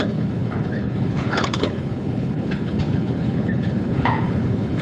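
A robot arm running as it sets a spring into a part in an assembly fixture: a steady mechanical whir with short clusters of rattling clicks at the start, about one and a half seconds in, and again near the end.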